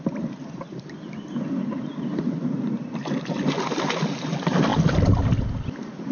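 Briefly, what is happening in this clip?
Hooked brook trout splashing and thrashing at the water's surface as it is reeled in close.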